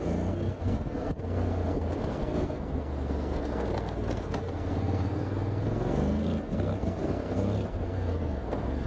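Honda X-ADV's 745 cc parallel-twin engine running on a rough dirt track, its pitch rising and falling with the throttle, over a steady rush of wind. Scattered short knocks come through as the bike rides over the bumpy ground.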